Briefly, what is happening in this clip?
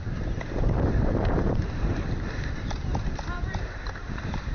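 Wind and movement rumble on a body-worn camera.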